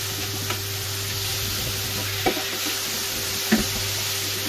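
Diced onion and minced chicken sizzling gently in oil in a nonstick frying pan while a spatula stirs and breaks up the chicken. A couple of light taps of the spatula on the pan come in the second half.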